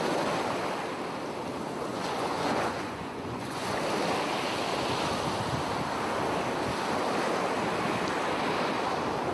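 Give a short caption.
Ocean surf: waves breaking and washing up a beach.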